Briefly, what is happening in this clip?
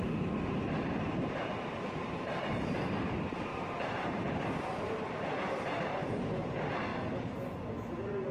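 ITX-Cheongchun electric multiple unit pulling into the station and rolling past the platform close by, wheels running on the rails.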